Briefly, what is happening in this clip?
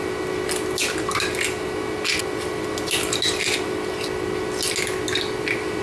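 Kitchen food preparation: scattered clicks and handling noises and a short hiss.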